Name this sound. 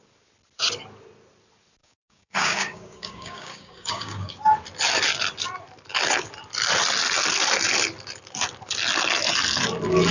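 plastic bag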